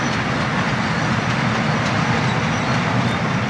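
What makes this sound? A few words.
train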